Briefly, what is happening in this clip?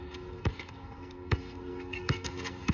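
A basketball being dribbled on a hard court.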